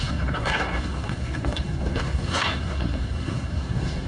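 Pages of a picture book being turned, two soft papery rustles.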